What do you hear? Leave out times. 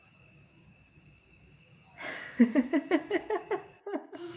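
A person laughing.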